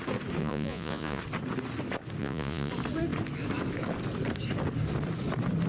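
Footsteps of people running over gravel and rubble, with many short crunches and knocks, and voices breaking in now and then.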